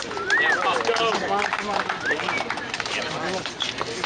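Boys' voices calling out and hooting, with a high rising-and-falling hoot about half a second in, over scattered sharp clicks and slaps.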